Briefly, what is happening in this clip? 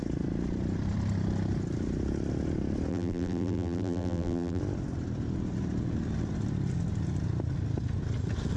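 Pit bike engine revving up and down as it is ridden, heard close, with wind noise on the microphone.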